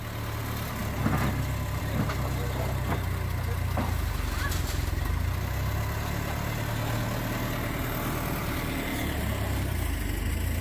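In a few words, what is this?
skid-steer loader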